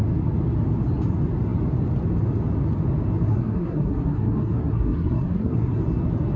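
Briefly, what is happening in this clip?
Steady cabin noise inside a Boeing 737-8 MAX airliner in descent: a low rumble of engines and airflow.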